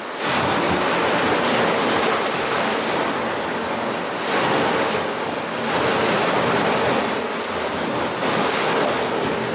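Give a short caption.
Sea waves breaking and washing up a pebble beach.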